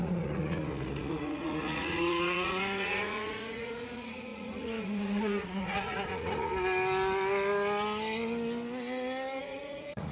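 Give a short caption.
Group C sports-prototype race cars accelerating hard past, one after another. The engine note climbs in pitch with a dip at each gear change.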